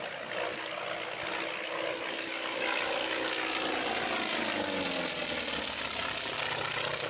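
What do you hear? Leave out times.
Grumman FM-2 Wildcat's Wright R-1820 nine-cylinder radial engine and propeller in a flyby.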